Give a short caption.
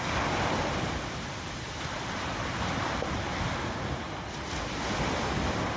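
Small waves breaking and washing up on a sandy beach.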